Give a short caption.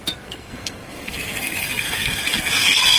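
A turning chisel scraping into a large block of red hardwood spinning on a wood lathe, a rasping cut coming in repeated strokes with short pauses between them.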